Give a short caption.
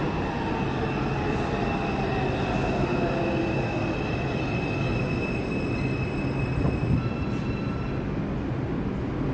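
R142 subway train pulling into the station and braking to a stop, over a steady heavy rumble.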